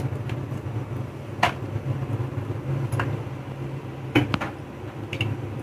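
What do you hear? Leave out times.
A few faint, irregular clicks and soft squishes from fingers peeling the skins off boiled taro roots, over a steady low hum.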